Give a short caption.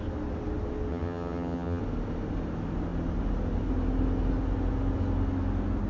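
Engine and road noise heard inside the cabin of a moving van.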